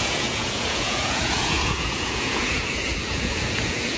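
Small garden stream rushing steadily over low stone weirs, with wind buffeting the microphone in gusts around the middle.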